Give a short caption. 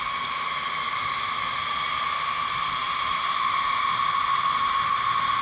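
Eight Pratt & Whitney TF33 turbofans of a B-52H Stratofortress running as it taxis.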